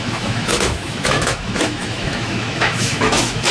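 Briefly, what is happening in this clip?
Metal baking trays clattering against racks and a stainless-steel table as they are handled with oven mitts.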